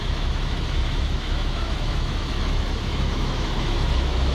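Street traffic noise with a steady low engine rumble, which grows louder about four seconds in as a city bus passes close by.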